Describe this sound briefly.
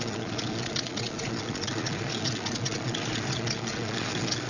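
Takoyaki batter sizzling and crackling in a hot takoyaki griddle over a steady low hum.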